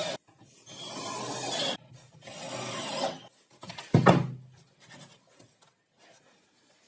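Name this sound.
power tool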